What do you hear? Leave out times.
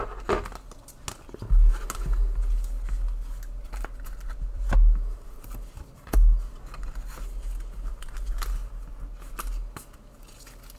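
Trading cards and their packaging handled on a tabletop: irregular scratchy sliding, scraping and clicks.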